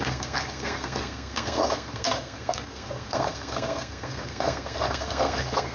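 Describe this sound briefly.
Chopped onion and garlic sizzling in hot oil in a metal kadhai, frying towards light brown, while a perforated metal spatula stirs them, scraping and clicking against the pan many times.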